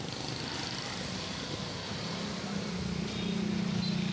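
Street traffic going by, cars and motorcycles. A motorcycle engine passes close and grows louder about three seconds in.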